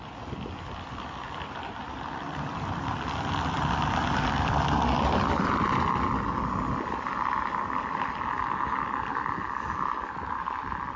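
A car driving past, a taxi. Its tyre and road noise swells to a peak about four and a half seconds in, then fades away.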